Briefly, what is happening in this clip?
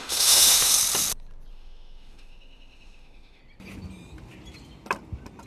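Handling a tube bird feeder with a metal roof: sharp clicks and knocks as the lid is worked.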